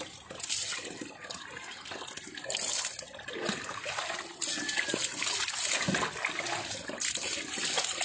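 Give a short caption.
Water poured from a plastic mug over long hair, splashing and pattering onto the wet ground in repeated, uneven pours.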